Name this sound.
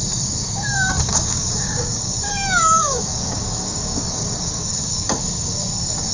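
cat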